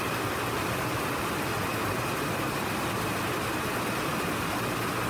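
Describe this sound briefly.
A hall of water jet looms weaving at full speed: a loud, steady, unbroken mechanical din from many machines running together.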